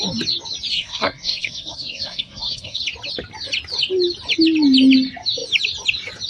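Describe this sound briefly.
Domestic chickens clucking now and then over a dense, continuous high chirping.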